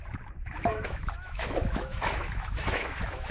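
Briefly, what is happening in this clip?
Hands scooping and slapping through shallow muddy water and wet mud: a continuous run of splashes and squelches.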